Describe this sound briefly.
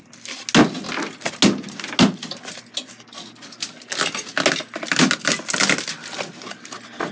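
Wall tiling and wallboard being pulled and broken off a bathroom wall.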